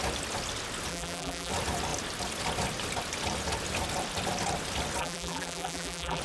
Soundscapes > Nature
Rain & Water Going Through a Roof Duct
The Sound of Rainwater going through a Roof Duct with Heavy Rain in the Background. Recorded with a ZOOM H6 and a Sennheiser MKE 600 Shotgun Microphone. Go Create!!!
Storm, Rain, Nature, Enviroment, Water